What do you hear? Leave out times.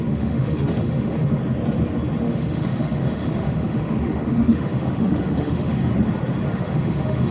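Steady low rumble of a passenger train in motion, heard from inside the carriage.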